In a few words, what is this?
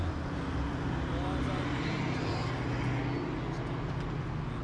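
traffic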